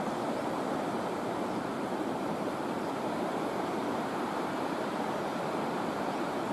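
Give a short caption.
Steady rush of flowing river water, an even noise with no breaks.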